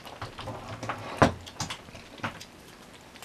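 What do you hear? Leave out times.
Three kittens lapping milk from a plate: a fast, steady patter of small wet clicks.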